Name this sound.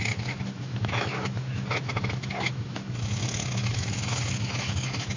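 marker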